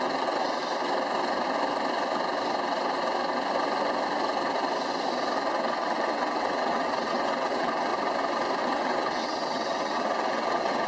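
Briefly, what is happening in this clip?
Pence Bull Pup steam traction engine running steadily on its small steam shovel swing engine, which drives an early crossmount gas-tractor transmission.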